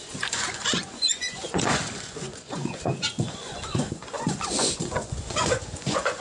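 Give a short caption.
Flock of chickens clucking and calling.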